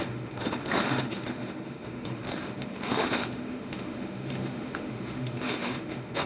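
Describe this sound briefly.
Clear plastic zip bag of rubber bands crinkling as it is handled, in several short rustling bursts.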